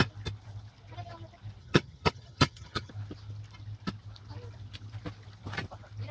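Irregular sharp clinks, about ten in a few seconds, of a steel rock bar striking rock as a big rock is dug and pried out of the ground.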